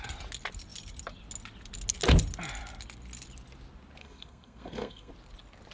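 A car door slammed shut about two seconds in, a single loud thud. Light rattling clicks come before and after it, and a softer knock about four and a half seconds in.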